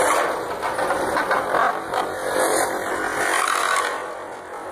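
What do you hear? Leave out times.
Homemade two-wheel-drive electric RC drift truck running.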